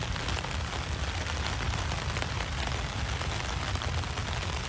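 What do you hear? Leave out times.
Steady rain-like patter, dense with tiny drop crackles, over a constant low rumble.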